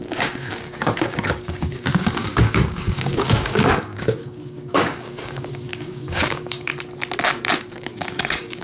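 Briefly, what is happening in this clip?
Plastic shrink wrap and gold foil trading-card packs crinkling and tearing as they are handled and unwrapped.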